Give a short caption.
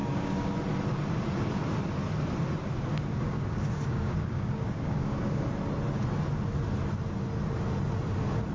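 Porsche Boxster S race car's flat-six engine under hard acceleration, heard inside the cockpit. Its note climbs in several long pulls, each cut off at an upshift, over a heavy low rumble of road and wind noise.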